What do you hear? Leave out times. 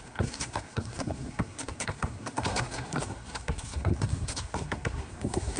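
Several basketballs being dribbled on asphalt.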